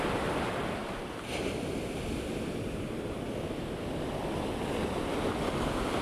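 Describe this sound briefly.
Ocean surf breaking and washing up the beach, with wind buffeting the microphone.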